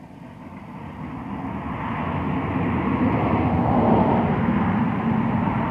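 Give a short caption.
A motor vehicle passing by.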